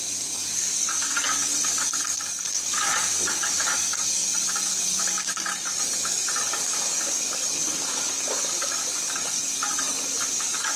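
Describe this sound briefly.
Steady hiss of running water pouring into a shallow pool.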